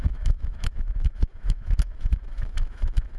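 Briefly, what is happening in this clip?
Dog-mounted action camera jolting as a rough collie runs: rapid low thumps with sharp clicks and knocks of the camera and harness at each stride.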